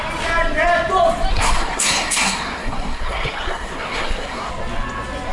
Rue du Stade, Piney, France - Récréation dans la cour du collège
C'est l'heure de la pause de l'après-midi au collège des Roises, les élèves sortent dans la cour.